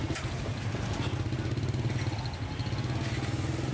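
A motorbike engine running steadily, with the hum of street traffic around it.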